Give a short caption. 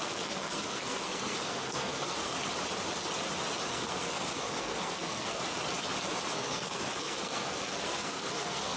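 Steady rainfall, an even hiss of many drops that does not change in strength.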